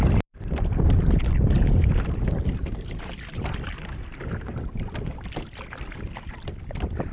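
Wind rumbling on the microphone aboard a moving kayak on open river water, strongest just after a brief dropout near the start and then easing off.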